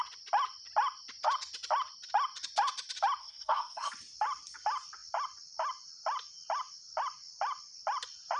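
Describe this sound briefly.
White-breasted waterhen (ruak-ruak) call played back through a small horn loudspeaker as a trapping lure.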